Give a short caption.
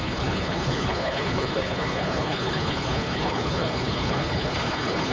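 A steady engine drone runs throughout, with faint voices in the distance.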